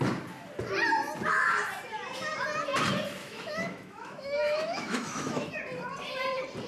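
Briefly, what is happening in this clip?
Several children's voices shouting, laughing and chattering over one another while playing, with a few sharp knocks among them.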